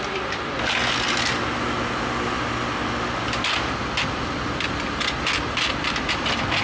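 Plastic valve cover of a BMW 528i's 3.0-litre straight-six being set down and seated on the cylinder head: a series of short plastic clicks and knocks, a cluster about half a second in and more over the last three seconds.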